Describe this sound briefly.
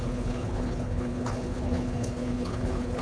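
Fishing vessel's machinery running at sea: a steady droning hum over a low rumble, with a few faint ticks.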